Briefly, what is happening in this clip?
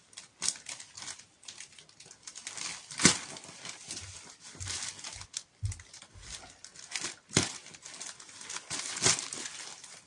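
White plastic postal bag crinkling and rustling as hands pick at its packing tape and tear it open, with irregular sharp crackles.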